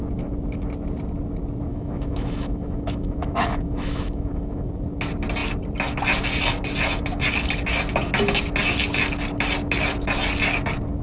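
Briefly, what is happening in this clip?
A utensil scraping and stirring in a container: two long stretches of quick scratchy strokes, over a steady low hum.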